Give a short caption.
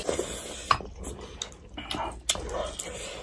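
Two people chewing and lip-smacking as they eat rice and curry by hand, with crisp crunches from biting into raw red chilli.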